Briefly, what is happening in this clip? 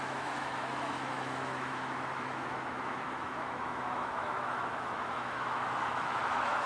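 Airport ambience.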